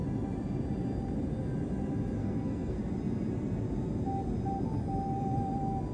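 Airbus A330-300 cabin noise heard from a window seat on approach: a steady, loud rumble of the engines and rushing air. A thin whining tone comes in briefly about halfway through and again near the end.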